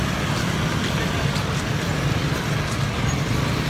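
Steady traffic noise of a busy street: a low rumble of vehicle engines, with a car passing close at the start.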